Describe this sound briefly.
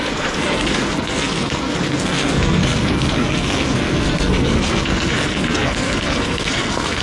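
Steady tropical rain falling on rainforest foliage.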